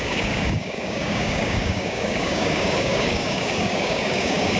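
Sea surf washing and breaking along the shore in a steady rush, with wind buffeting the microphone.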